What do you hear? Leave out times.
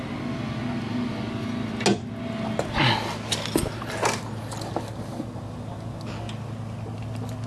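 Metallic clicks and clanks of a long-handled hand rivet nut tool being worked to set a rivet nut into the frame, with a steady low hum underneath.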